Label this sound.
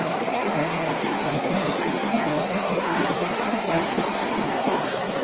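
creek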